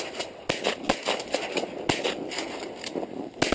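Dry marsh reeds rustling and snapping close by as someone pushes through them, with a dozen or so sharp, loud cracks over a steady crackling rustle.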